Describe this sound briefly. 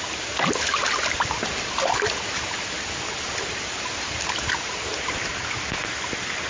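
Creek water trickling steadily.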